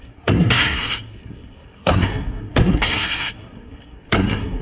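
Four heavy-weapon shots at uneven intervals, each a sudden loud blast trailing off in a rolling echo of about a second.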